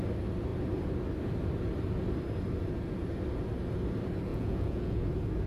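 Steady low drone of engine and road noise inside a goods vehicle's cab cruising at motorway speed. It cuts off suddenly at the end.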